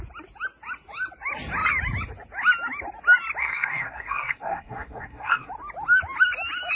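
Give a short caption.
A litter of German Shepherd puppies crying, many short high-pitched calls overlapping almost without a break.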